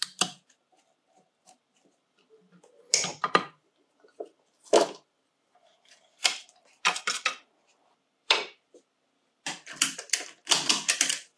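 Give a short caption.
Scattered short clicks, taps and rattles of small metal parts and tools being handled on a workbench.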